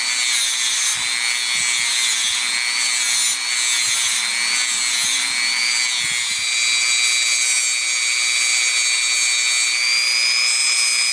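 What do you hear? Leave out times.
Handheld rotary tool running at high speed with a plastic abrasive bristle wheel pressed against a steel knife blade.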